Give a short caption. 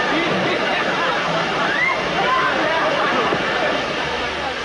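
Water from high-pressure car-wash spray jets rushing steadily onto a car, with voices and laughter over it.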